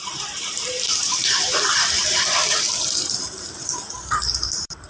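Hot oil sizzling around asafoetida in a non-stick kadai: a faint hiss with small crackles, strongest in the first three seconds and then dying down.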